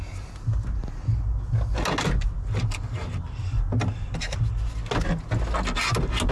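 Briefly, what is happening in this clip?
Irregular plastic clicks, knocks and rattles of a Ford F-250's instrument cluster and dash trim being worked loose and lifted out by hand, over a steady low rumble.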